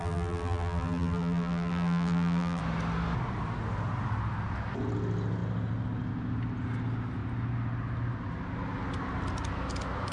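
An engine runs steadily with a low hum that steps in pitch a couple of times. Near the end there is a quick run of clicks from a ratchet strap being tightened.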